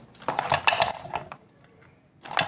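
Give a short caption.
Handling noise: rustling and light clatters of objects being picked up and moved, in several short irregular bursts.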